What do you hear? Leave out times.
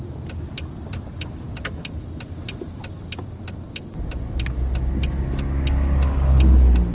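Car engine noise heard from inside a car.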